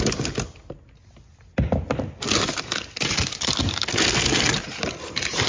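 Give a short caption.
Loose metal bicycle parts, mostly derailleurs, shifters and cables, clattering and rattling together in a cardboard box as a hand rummages through them for a shifter. The clatter comes in two spells.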